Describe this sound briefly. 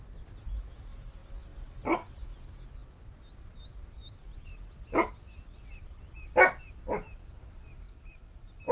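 A dog barking: about a dozen short single barks at uneven gaps.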